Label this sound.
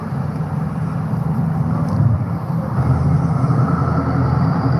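road traffic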